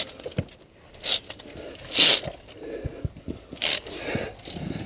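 Via ferrata carabiners scraping and clinking along the steel safety cable as a climber moves up the rock, with three short bursts of hiss about two seconds apart.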